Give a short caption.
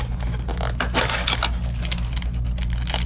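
Foil trading-card pack wrappers being torn open and crinkled, with cards being handled, in irregular rustles and sharp crackles over a steady low electrical hum.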